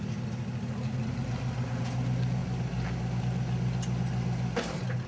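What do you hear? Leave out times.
Toyota FJ40 Land Cruiser's engine idling steadily through its exhaust.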